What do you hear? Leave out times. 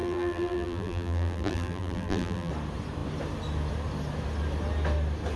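LHB passenger coaches running on the track.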